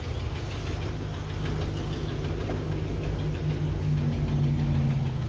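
Ford F-350 pickup's engine idling steadily, the truck carrying an exhaust leak; the engine note grows a little louder for a second or so near the end.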